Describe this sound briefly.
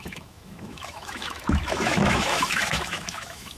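Plastic tub scooped into pool water and lifted out.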